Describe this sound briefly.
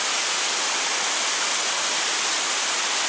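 Waterfall and fast-flowing river water rushing, a steady loud roar of white water.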